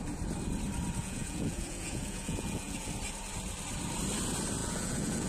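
Street background: a motor vehicle's engine runs nearby as a steady low rumble.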